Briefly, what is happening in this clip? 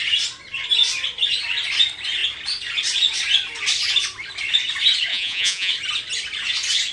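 Rose-ringed parakeet squawking and chattering in a rapid, almost unbroken run of high-pitched calls.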